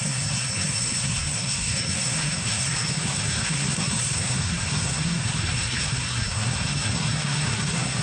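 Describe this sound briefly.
Steady low rumble with faint, thin high-pitched tones above it, and no clear single event.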